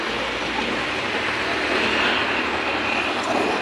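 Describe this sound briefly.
Road traffic going by.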